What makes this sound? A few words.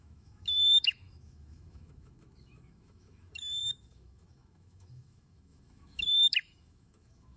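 bird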